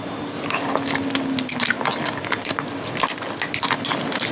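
Metal utensil scraping and tapping inside an opened tuna can while scooping out tuna, a run of small irregular clicks and clinks.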